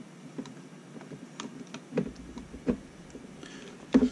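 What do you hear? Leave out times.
Small clicks and taps from an opened plastic RC transmitter case being handled.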